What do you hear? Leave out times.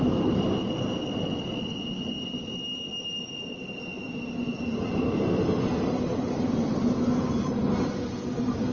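Double-stack intermodal train's loaded well cars rolling past, steel wheels rumbling on the rails.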